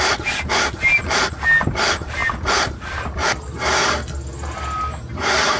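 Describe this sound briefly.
Hand pump with selectable volume and pressure settings being worked up and down to inflate an inflatable stand-up paddle board.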